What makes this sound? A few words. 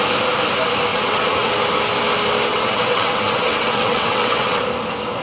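car engine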